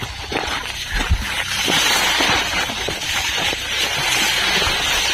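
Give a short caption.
Hikers' footsteps on a stony mountain path: irregular scuffs and knocks of boots on loose rock.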